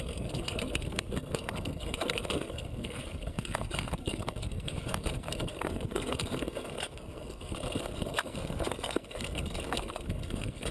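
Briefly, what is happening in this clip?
Downhill mountain bike ridden fast down a dirt forest trail, heard from an on-board camera: a constant low rumble of wind and tyres on the dirt, with rapid clattering and ticks from the chain and frame over the rough ground.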